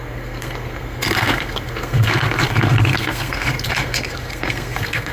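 Open cardboard Junior Mints box being handled and turned over, giving irregular rustling, crinkling and small clicks.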